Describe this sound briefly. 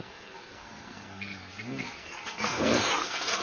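Spotted hyena and African wild dogs calling at close quarters.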